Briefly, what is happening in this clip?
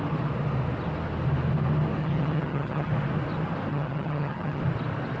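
Steady low drone of the fire ladder truck's engine running to power the ladder, wavering a little in strength, with a faint wash of noise over it.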